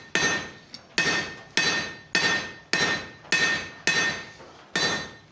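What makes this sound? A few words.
hammer on anvil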